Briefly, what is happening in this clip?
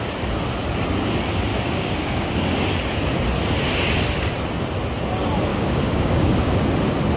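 Sea waves washing against a rock breakwater, with wind buffeting the microphone.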